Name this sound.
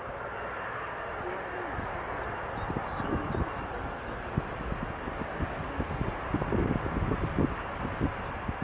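jet airliner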